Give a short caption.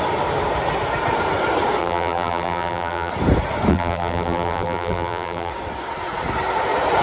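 A freight train of tank wagons rolling past: a steady rush and rumble of steel wheels on rail that swells and fades as the wagons go by.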